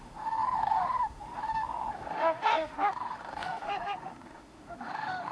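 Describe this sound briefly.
A flock of trumpeter swans honking: many overlapping calls repeating throughout, some loud and others faint.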